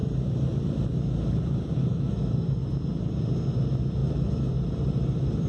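Douglas DC-3's twin radial engines running at low taxi power, a steady low drone heard from inside the cabin.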